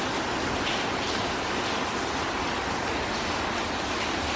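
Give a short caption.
Steady rain falling.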